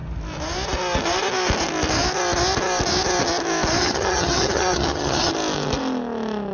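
Car engine revved hard again and again, its pitch climbing and dropping about twice a second, then the revs falling away steadily near the end.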